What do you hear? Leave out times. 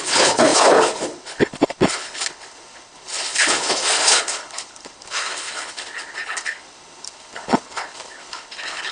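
Packing being handled as a plastic-wrapped spoked wheel is pulled out of a cardboard box: rustling film, foam blocks and cardboard scraping and knocking.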